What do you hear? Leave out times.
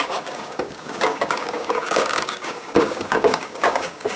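Cardboard box and inserts rustling and scraping as a plastic toy vacuum cleaner is worked out of its packaging, with irregular small knocks of hard plastic against cardboard.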